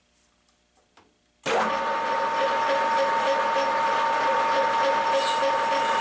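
Metal lathe switched on about one and a half seconds in, its motor and headstock gearing then running steadily with a constant whine and an even mechanical pulsing.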